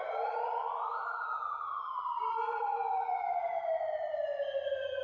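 Megaphone's built-in siren sounding one wail: the pitch rises for about a second, then slowly falls away over the next four seconds.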